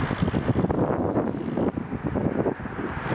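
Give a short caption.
Road traffic noise from the street: cars passing, loud and uneven throughout.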